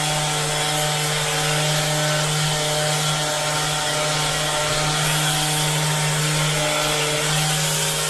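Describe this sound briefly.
Handheld percussion massage gun running with a steady motor buzz, pressed against a person's upper back and neck.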